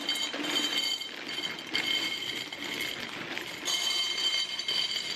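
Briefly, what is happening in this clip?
Dry pasta poured from plastic bags into glass storage jars, the pieces rattling and clinking against the glass in a dense, steady pour.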